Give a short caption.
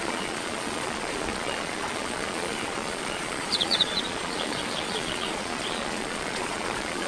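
Steady rush of a stream flowing over rocks.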